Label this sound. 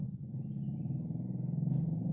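engine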